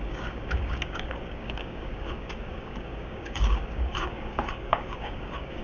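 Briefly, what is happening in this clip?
Chicharon (crispy fried pork crackling) being bitten and chewed close to the microphone: many short, irregular crisp crunches.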